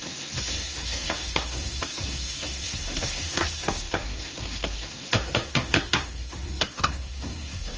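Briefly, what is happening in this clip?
Minced garlic and onion sizzling in oil and butter in a nonstick frying pan, stirred with a wooden spatula that scrapes and knocks against the pan.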